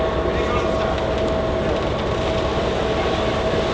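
Steady low rumble and an even hum on the car deck of a docked ferry, with no sudden sounds.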